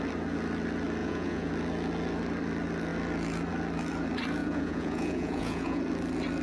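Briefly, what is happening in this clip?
Subcompact tractor's diesel engine running steadily at a constant speed.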